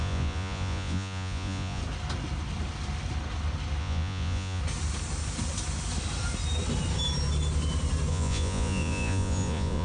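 City bus heard from inside the passenger cabin: the engine runs with a steady low rumble. About six and a half seconds in, the bus pulls away: the rumble grows a little louder and a whine rises in pitch, then holds steady.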